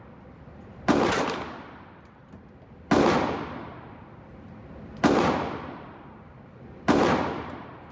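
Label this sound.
gunshot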